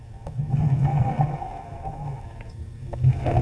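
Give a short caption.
Muffled underwater ambience heard through a submerged camera.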